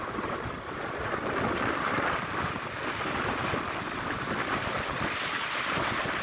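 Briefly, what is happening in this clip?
Wind rushing over the microphone on a moving motorcycle, mixed with road and engine noise, swelling and fading in gusts.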